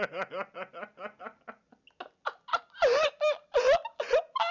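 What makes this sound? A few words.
laughter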